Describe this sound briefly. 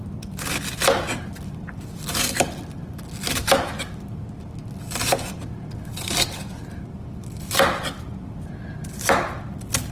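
Chef's knife dicing a red onion on a wooden cutting board.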